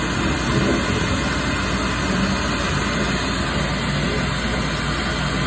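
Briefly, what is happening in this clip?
CNC router running: a steady machine drone with a faint high whine held throughout.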